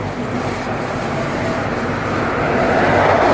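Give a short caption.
Steady background noise with a low hum.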